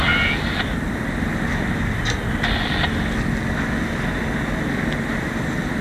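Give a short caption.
Steady wind noise on the microphone aboard a sailboat under spinnaker.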